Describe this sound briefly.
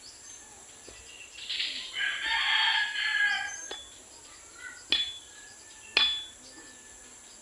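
A rooster crows.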